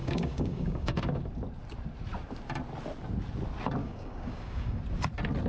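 Steady low rumble of wind on the microphone and the boat, with scattered clicks and knocks, about one a second, from handling a landed sea bass in a wire landing net on the deck.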